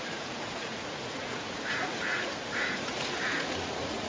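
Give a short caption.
Breeze rustling through a tree's dry autumn leaves, a steady rain-like hiss.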